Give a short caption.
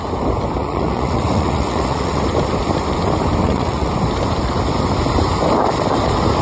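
Wind buffeting the microphone over the wash of small waves running up and back over wet sand.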